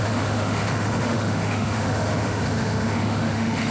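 Single-drum road roller's diesel engine running steadily with a heavy low hum as the machine rolls slowly.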